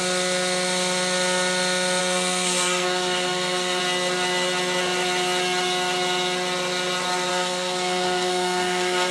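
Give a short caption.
MPCNC router spindle running with its small end mill cutting into an oak board, a steady whining hum made of several tones that shifts slightly in pitch a few times as the machine moves.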